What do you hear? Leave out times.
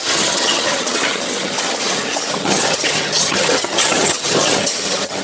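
Punches landing on a hanging heavy punching bag in a rapid, irregular series of hits, with light metallic jingling on top.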